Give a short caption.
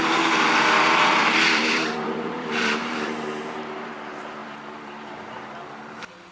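Chevrolet Vega drag car doing a burnout.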